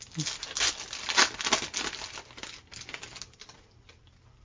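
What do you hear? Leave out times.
A foil trading-card pack wrapper crinkling as it is torn open by hand.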